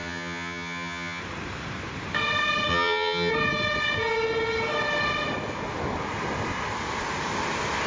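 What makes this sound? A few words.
siren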